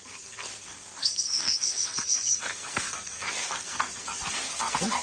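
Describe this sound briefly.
A dog panting rapidly.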